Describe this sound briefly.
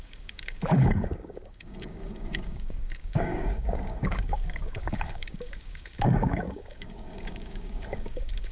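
Muffled underwater water noise picked up by a camera in the sea.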